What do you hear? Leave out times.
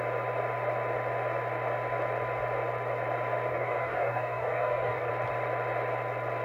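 Binatone 5-star FM CB radio's speaker giving steady receiver hiss with a faint, steady 1 kHz test tone in it: a signal-generator signal of about 0.2 microvolts, right at the limit of the receiver's sensitivity. A low steady hum sits underneath.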